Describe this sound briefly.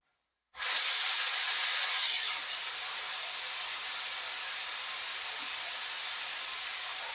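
Water running from a tap into a vessel.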